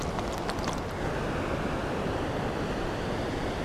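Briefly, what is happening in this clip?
Ocean surf washing onto a beach.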